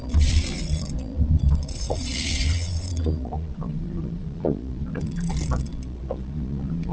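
Fishing reel cranked in short spells of about a second each, with small mechanical clicks, over a steady low hum from the boat's electric trolling motor.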